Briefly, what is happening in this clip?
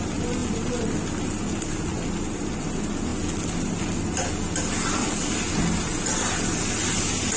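Green beans frying in a stone-coated wok, a steady sizzle throughout.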